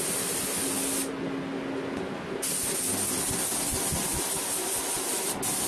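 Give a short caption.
Compressed-air paint spray gun hissing as it sprays paint onto a cast-iron jack body.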